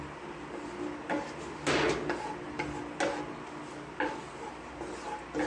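Wooden spatula knocking and scraping against a nonstick wok while stirring a thick sauce: a handful of separate taps, the loudest about one and a half seconds in.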